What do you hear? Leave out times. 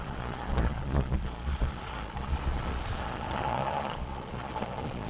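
Wind buffeting the microphone of a camera carried by a moving skier, a gusting rumble with the hiss of skis sliding over packed snow.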